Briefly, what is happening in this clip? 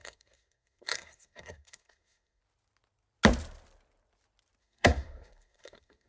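Axe chopping wood.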